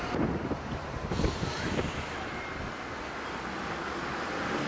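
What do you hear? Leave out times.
Street traffic noise with a double-decker bus's diesel engine running as it passes close by.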